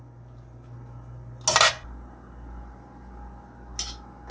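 Three short clinks and clatters of cookware, one about one and a half seconds in and two close together near the end, as a ceramic baking dish and a skillet are handled.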